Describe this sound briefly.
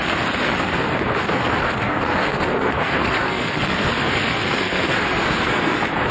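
Loud, steady rush of wind over the microphone of a camera riding on a radio-controlled plane in flight, with no clear propeller or motor tone standing out.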